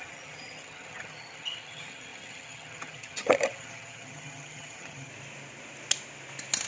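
A few short clicks and taps from hands handling a small orchid cutting and a razor blade on brick tiles, the loudest about three and a half seconds in, over a faint steady low hum.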